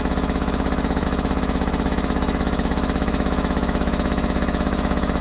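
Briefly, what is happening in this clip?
Pescara free-piston air compressor running steadily with an even, rapid beat.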